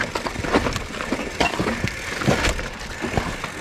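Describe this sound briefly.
Mountain bike rolling over a rocky trail: the tyres crunch over rock and gravel, and irregular clatter and knocks come from the bike, with heavier jolts now and then.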